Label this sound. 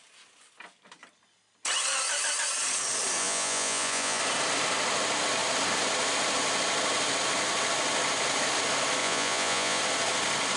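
car engine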